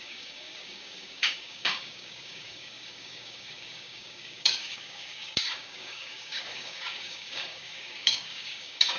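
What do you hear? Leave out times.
Chicken pieces sizzling in a large aluminium wok while a metal ladle stirs them, clacking and scraping against the pan.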